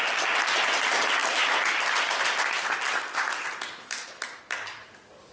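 Audience applauding, a dense patter of many hands that thins out about two thirds of the way in to a few scattered last claps, then stops.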